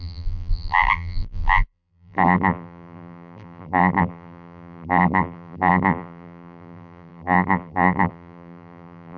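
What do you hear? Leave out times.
Frogs croaking: a dense chorus first.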